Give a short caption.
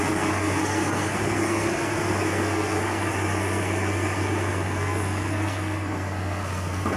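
Komatsu PC200 hydraulic excavator's diesel engine running steadily while it digs into a pile of soil and rock.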